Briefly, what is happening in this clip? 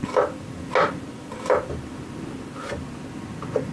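Kitchen knife slicing garlic cloves on a plastic cutting board.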